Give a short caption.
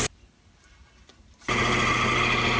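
Sandpaper strip held against a wooden dowel spinning on a wood lathe: a steady sanding hiss over the lathe's hum.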